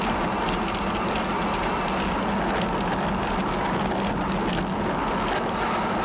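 Continuous loud rolling rumble with many irregular crackles and rattles, like bicycle tyres running over a gravel towpath.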